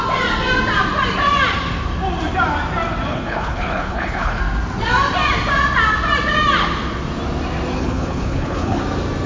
Zhongshan S. Rd., Taipei City - Protests
Labor protest, Sony PCM D50 + Soundman OKM II
中正區 (Zhongzheng), 台北市 (Taipei City), 中華民國, 1 May 2012